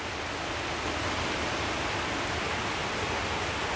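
Heavy rain pouring down steadily on a wooden deck and lawn, a sudden downpour; the hiss grows a little louder over the first second, then holds.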